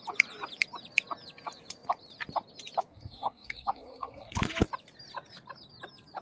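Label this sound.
chickens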